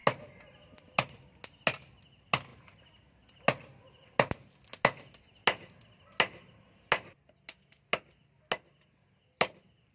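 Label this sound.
blacksmith hammer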